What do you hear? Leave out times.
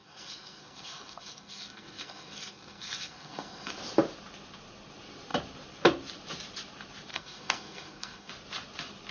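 Irregular small metal clinks, taps and knocks as tools and a metal adaptor plate are handled and tightened onto a milling machine head.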